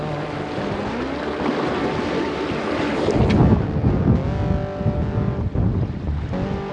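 Sea surf washing against shoreline rocks, with wind buffeting the microphone. Faint sliding tones run underneath.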